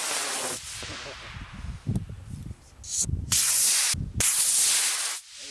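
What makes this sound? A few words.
rocket motor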